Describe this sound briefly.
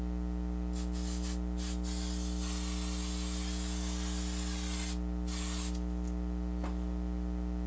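Aerosol can of spray adhesive hissing in several long sprays with brief pauses between them.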